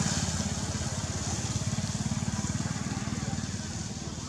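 A small engine running steadily with a rapid, even low beat, slowly fading, over a background hiss.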